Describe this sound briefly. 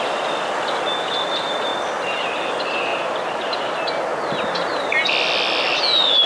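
Outdoor marsh ambience.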